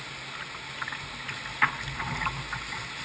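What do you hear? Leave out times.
Kayak paddle strokes: the blade splashing and dripping in the water over a steady rush of river water.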